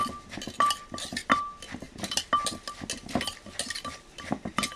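Papaya salad being pounded in a clay mortar: a wooden pestle thuds into the shredded green papaya while a metal spoon clinks against the clay, at an uneven pace of about two strikes a second, several clinks ringing briefly.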